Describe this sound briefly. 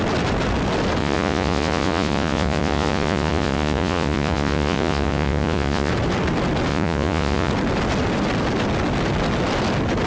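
Steady wind noise buffeting the microphone of a camera on a vehicle moving at road speed, mixed with the vehicle's engine and road noise. No distinct engine note stands out.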